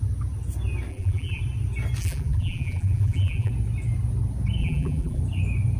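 A bird calling again and again: short, downward-sliding chirps, about seven in a row, over a steady low background rumble.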